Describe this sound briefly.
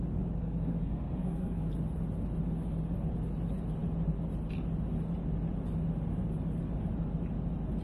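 Steady airliner cabin noise in flight: a constant low roar of engines and rushing air with a steady hum underneath. A few light clicks of plastic meal trays and a fork come through it now and then.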